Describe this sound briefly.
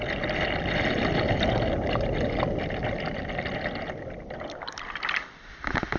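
Stream current and bubbles rushing and gurgling, heard through an underwater camera.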